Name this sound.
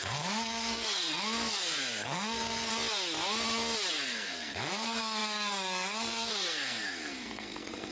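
chainsaw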